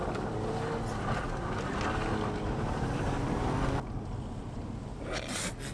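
Lexus IS 200's two-litre straight-six engine working hard under heavy throttle as the car accelerates in a low gear. The sound drops back about three and a half seconds in as the throttle eases.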